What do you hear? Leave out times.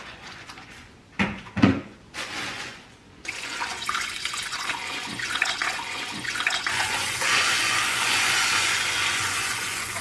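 Kitchen tap running steadily into a stainless-steel sink as raw chicken thighs are rinsed in a plastic colander.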